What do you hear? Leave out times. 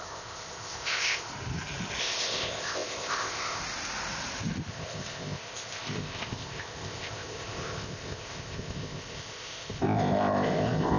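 Street traffic going by, with a car passing and wind on the microphone.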